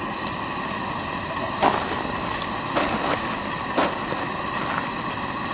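Low, steady background hiss with faint even tones, broken by four or five soft clicks or taps about halfway through.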